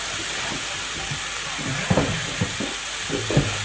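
Cauliflower rice frying in a skillet, with a steady sizzle and a few dull knocks in the second half.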